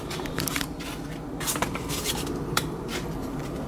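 Scattered light clicks and rustles from hands handling the plastic parts of a water softener control valve, over a steady low hum.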